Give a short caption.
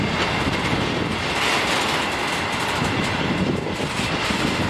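GB Railfreight Class 66 diesel locomotive (EMD two-stroke V12) passing with a freight train.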